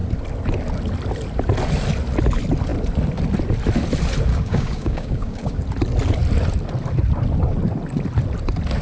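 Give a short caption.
Wind buffeting the camera microphone in gusts, mixed with choppy sea water splashing against a kayak's hull.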